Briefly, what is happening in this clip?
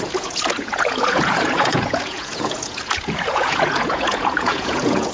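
Water splashing and sloshing in an uneven pattern.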